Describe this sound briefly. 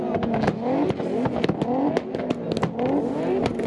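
Several performance car engines revved hard over and over.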